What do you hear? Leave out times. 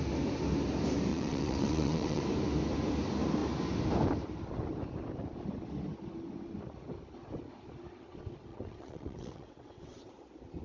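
Berlin U-Bahn subway train pulling out of an underground station: its traction drive whines, rising in pitch as it accelerates, over the rumble of wheels on rail.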